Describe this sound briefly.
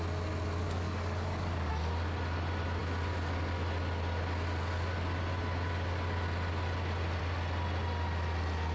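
Heavy earthmoving machine's diesel engine running steadily and loud.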